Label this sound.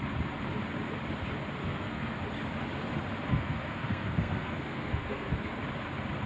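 battery checker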